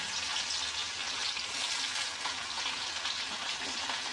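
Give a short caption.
Chopped onion sizzling in hot mustard oil in a kadhai, the hiss starting suddenly as the onion hits the oil and carrying on steadily.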